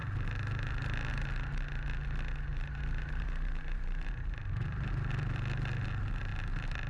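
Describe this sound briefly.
Motorcycle engine running at steady low revs under way.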